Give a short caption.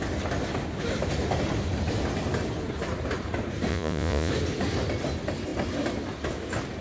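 Freight cars (covered hoppers and tank cars) rolling past close by: a steady rumble, with wheels clicking irregularly over rail joints.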